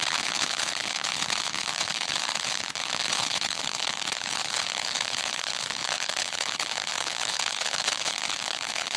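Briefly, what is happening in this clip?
Firework fountain burning on the ground: a steady rush packed with dense crackling pops.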